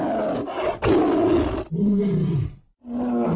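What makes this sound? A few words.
tiger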